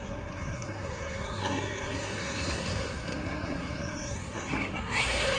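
Radio-controlled monster trucks running over dirt jumps, with short motor whines after about five seconds and a sharp knock just after six seconds as one truck tumbles.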